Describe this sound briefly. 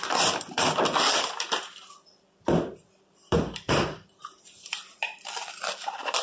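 A refrigerated cinnamon-roll dough can being opened and its cardboard tube pulled apart: the paper wrapper rustles and tears and the cardboard crinkles.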